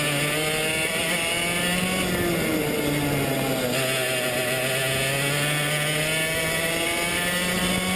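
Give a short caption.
A Komet two-stroke kart engine running at racing speed, heard onboard: its pitch drops as the kart slows for the corners and climbs back on the exits.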